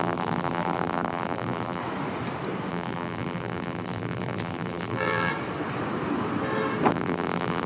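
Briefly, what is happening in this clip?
Steady roadside traffic noise with passing vehicles and occasional horn toots, under sharp clinks of a steel serving ladle and lids against steel food pots.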